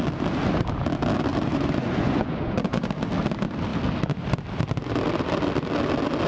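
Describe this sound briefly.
Loud, dense fireworks barrage: a continuous rapid crackle of many aerial shells and glitter stars bursting at once, over a steady low rumble.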